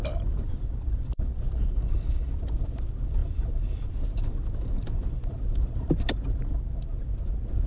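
Off-road vehicle driving: steady low engine and ride rumble with wind buffeting the microphone. A few knocks and rattles come through, the sharpest about six and a half seconds in.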